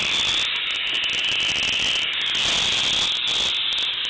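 Steady, loud hiss of an HHO (oxyhydrogen) welding torch flame burning from a 0.5 mm nozzle, even and high with no change in pitch.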